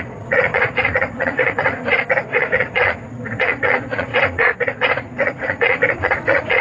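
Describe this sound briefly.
Frog croaking, a fast run of short pulses repeating without a break.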